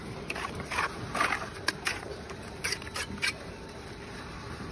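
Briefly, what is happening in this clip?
Steel trowel scraping and scooping cement mortar and clinking against clay bricks as they are buttered and set into a wall, with irregular clicks, knocks and scrapes.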